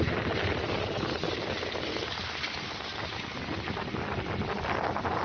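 Steady noise of a moving vehicle.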